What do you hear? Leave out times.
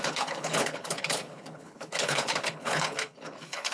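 Gretzky rod table hockey game in play: rods sliding and spinning, plastic players clacking against the puck and each other, and the puck knocking around the rink. Rapid, irregular clattering with no pause.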